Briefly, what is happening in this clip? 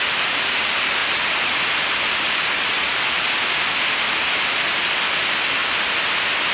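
Steady, even hiss with no distinct strokes or knocks.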